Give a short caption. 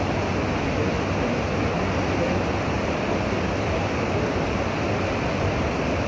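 Floodwater rushing down a stone-lined reservoir overflow channel: a loud, steady rush of churning white water.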